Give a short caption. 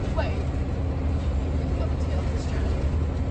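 Scania DC9 230 five-cylinder diesel engine of a Scania L94UB city bus, heard from inside the passenger cabin, running steadily with its low drone.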